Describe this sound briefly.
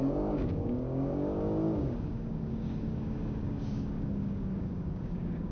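A car engine accelerating hard.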